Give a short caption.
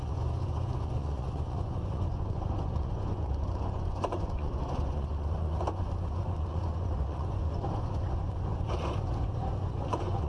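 Low, steady rumble of a GMC Suburban driving on a dirt road while towing a loaded trailer, heard through a camera stuck to its back window.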